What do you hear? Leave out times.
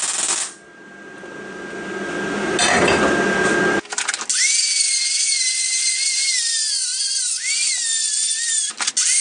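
Electric arc welding on a steel tube joint.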